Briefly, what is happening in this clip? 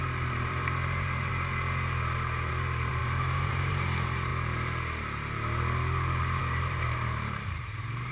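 ATV engine running at steady throttle while the quad wades through a muddy pond.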